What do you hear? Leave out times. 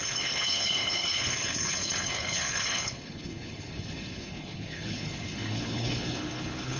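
Electric grinder's spinning wheel grinding the edge of a steel axe head.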